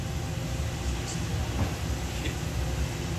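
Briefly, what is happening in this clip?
Cooling tray of a 55 lb commercial coffee roaster running. Its blower motor pulls air down through the freshly roasted beans while the rotating agitator arms stir them to cool. A steady, low mechanical rumble.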